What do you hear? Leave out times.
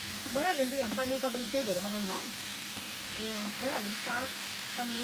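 Spinach sizzling as it fries in a non-stick frying pan, stirred with a wooden spoon.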